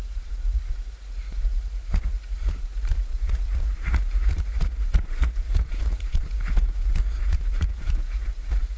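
Running footsteps on the woodland floor, quick and uneven, with a heavy rumble of wind and movement on an action camera's microphone.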